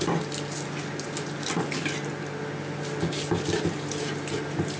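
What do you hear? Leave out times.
A large kitchen knife cutting through a whole crucian carp behind the pectoral fin, with scattered knocks and scrapes of the blade and fish on a wooden cutting board. A steady low hum runs underneath.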